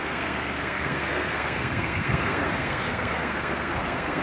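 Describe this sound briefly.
Engine idling steadily under an even hiss that holds the whole time.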